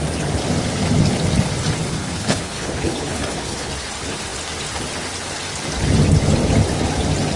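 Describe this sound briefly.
Thunderstorm ambience.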